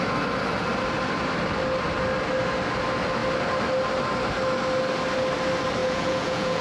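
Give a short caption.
Taiwan Railways EMU500 electric multiple unit running, a steady loud rush of train noise with a constant hum.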